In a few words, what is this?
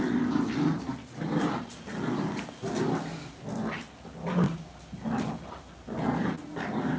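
dog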